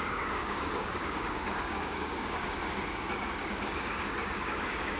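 Tractor-driven Gill paddy thresher running steadily under load as bundles of rice straw are fed into it, with the Massey Ferguson 241 DI tractor's diesel engine under it: a continuous, even mechanical noise.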